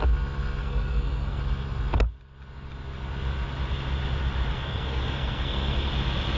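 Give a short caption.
150 cc scooter's single-cylinder engine pulling away.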